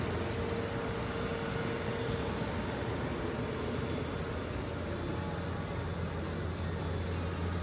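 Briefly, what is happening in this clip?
Steady low rumble of city street noise, with a constant faint hum over it.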